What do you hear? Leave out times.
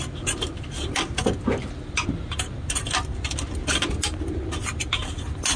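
Small screwdriver clicking and scraping against the steel slide-room tube and its metal shims while the shims are picked out from behind the bearing pad.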